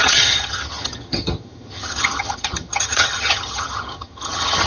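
Hand-handling noise of a leather shoulder holster rig as a pistol and its polymer holster shell are pulled free. A few sharp clicks come near the start and another about three seconds in, with rustling and scraping of leather and straps in between.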